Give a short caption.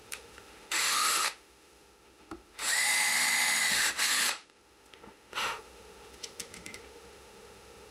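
Cordless drill driving screws into a block of treated pine 2x4. It runs in several short bursts, each speeding up and slowing down as the trigger is squeezed and let go.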